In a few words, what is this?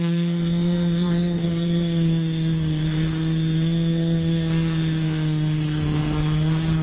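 drone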